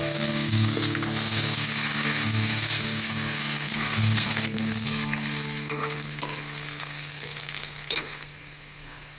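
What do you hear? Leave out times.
Sliced onions sizzling hard in hot oil in a large iron karahi, stirred and scraped with a metal spatula.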